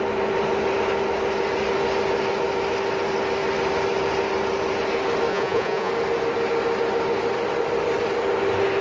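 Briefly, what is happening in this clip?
Snack-food production line machinery running: a steady mechanical hum on two close pitches over a noisy, rattling hiss.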